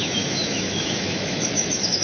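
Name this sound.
stream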